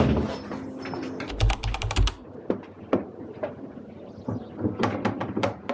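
A run of clicks and light knocks from things being handled, with a quick burst of rapid clicking over low thumps about one and a half seconds in.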